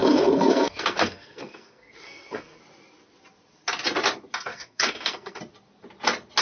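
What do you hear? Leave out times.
Old bench pillar drill running steadily while its bit is fed into a metal block clamped in a drill vice.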